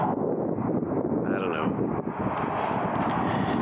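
Wind buffeting the camera microphone in a low, uneven rumble, with a brief murmur of voice about one and a half seconds in.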